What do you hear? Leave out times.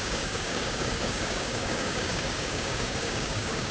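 Waterfall.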